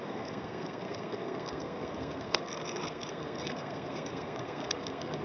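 Steel blade scraping and ticking against rock in a bedrock crevice as it works to pry out a piece of gold, with two sharper clicks about 2.4 and 4.5 seconds in. A steady rush of river water runs underneath.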